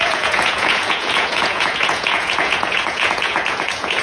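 Audience applauding: many hands clapping quickly and steadily, the separate claps standing out more toward the end.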